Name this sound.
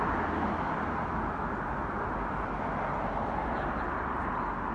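ambient noise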